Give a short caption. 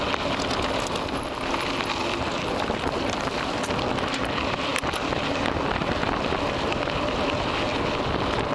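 Wind buffeting the microphone, mixed with mountain-bike tyres rolling over a dirt trail.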